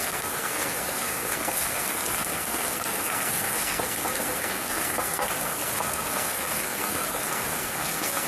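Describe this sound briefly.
Egg and noodles sizzling in hot oil in a Lodge cast iron skillet: a steady fine crackle with a few louder pops.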